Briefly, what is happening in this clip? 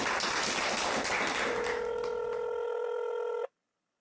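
A telephone bell ringing with a rapid clatter.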